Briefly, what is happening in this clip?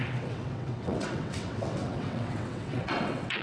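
Snooker balls clicking: the tip of the cue striking the cue ball and balls colliding on the table, heard as several sharp clicks with a short ring.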